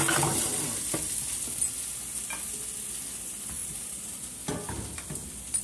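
Onion-tomato masala sizzling in a nonstick frying pan as a wooden spatula stirs and scrapes it, with a few light clicks. The sizzle fades gradually.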